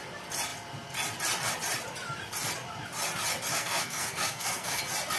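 Rhythmic rasping, scraping strokes of metal, in quick runs of several strokes a second with short gaps between the runs.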